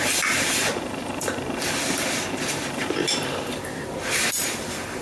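Udon noodles being slurped from chopsticks in several short, airy pulls, the loudest near the end, with soft clinks of chopsticks and bowls.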